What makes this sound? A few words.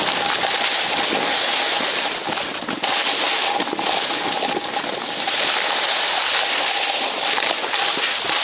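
snow scraping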